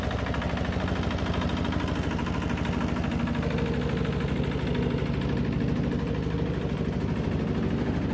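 Small single-cylinder diesel engine of the kind called a shallow machine, running steadily with an even, fast chug. It is driving a spinning wire-loop paddy thresher drum.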